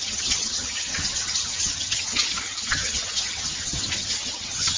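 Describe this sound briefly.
Water seeping through a brick railway tunnel's roof and falling like rain, a steady patter of many drops and streams inside the tunnel.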